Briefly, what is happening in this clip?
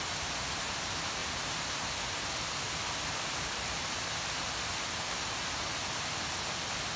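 Small waterfall cascading over rock close to the microphone.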